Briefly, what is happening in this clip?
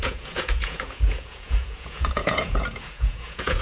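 Garlic cloves, shallots and ginger dropped by hand into a glass blender jar, a scattering of light clicks and taps against the glass.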